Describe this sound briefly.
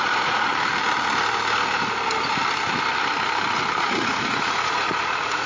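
Farm tractor's diesel engine running steadily while it pulls a disc plough through dry field soil, growing slightly fainter as it moves away.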